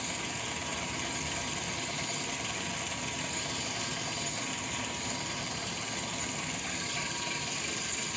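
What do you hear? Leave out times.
Hardinge DV-59 lathe running steadily while a twist drill bores into a spinning grade 5 titanium bar under flood coolant.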